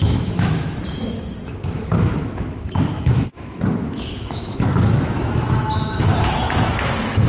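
Volleyball rally in a gym hall: sharp knocks of the ball being struck and of players landing on the wooden floor, with short high squeaks and players' shouts echoing in the hall.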